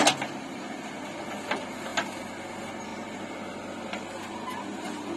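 JCB 3DX backhoe loader's diesel engine running steadily while the backhoe digs rocky soil. Over it come a sharp knock just after the start and a few lighter clicks later, from the bucket striking and scraping stones.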